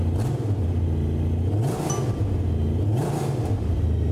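Honda Valkyrie Rune's flat-six engine idling with three throttle blips, the pitch rising and falling each time. It sounds pretty good.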